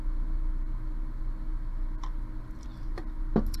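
Steady low electrical hum of room tone, with two faint clicks, the second and stronger one near the end.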